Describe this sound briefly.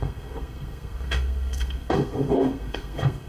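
Plastic CD jewel case being handled and opened: scattered clicks and clacks.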